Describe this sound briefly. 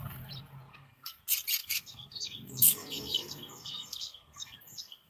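Budgerigars chirping in a steady stream of short, high calls.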